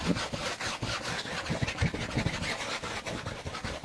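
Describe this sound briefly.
Paintbrush scrubbing paint onto a stretched canvas.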